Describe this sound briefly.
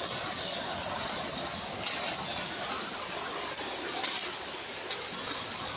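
Steady rushing wind noise, with a few short sharp clicks scattered through it.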